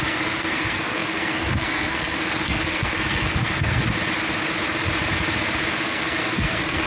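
Air compressor running steadily with a constant motor hum, while the airbrush hisses air and paint. A few short low thumps come and go.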